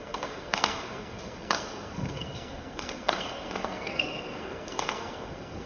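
Badminton rally: sharp racket-on-shuttlecock hits come about once a second, with short rubber-soled shoe squeaks on the court floor about halfway through.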